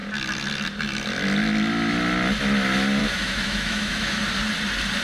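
Dirt bike engine accelerating hard, its pitch climbing, a brief break for a gear shift about two and a half seconds in, then climbing again before settling into a steady run under a rushing noise.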